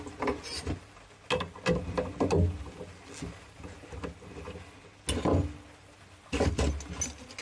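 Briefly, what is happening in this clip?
Hacksaw cutting through a brass rod held in a lathe chuck.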